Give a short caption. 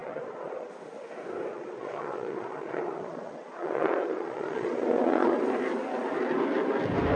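Fighter jet flying past overhead.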